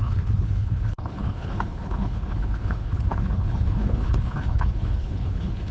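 Inside a moving car in the rain: a steady low rumble of engine and tyres on the wet road, with scattered light taps of rain on the windshield. The sound cuts out for an instant about a second in.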